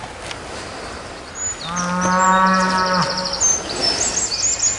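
A cow moos once, a steady call lasting just over a second, about two seconds in. Birds sing high chirps through the second half.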